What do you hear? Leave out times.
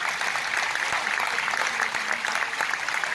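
Audience applauding, breaking out suddenly and continuing as a steady dense clapping.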